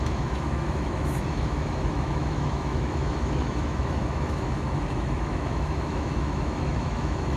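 Steady cabin noise inside an Airbus A321-200 in its climb after takeoff: the even low drone of the jet engines and the rushing of air past the fuselage, unchanging in level.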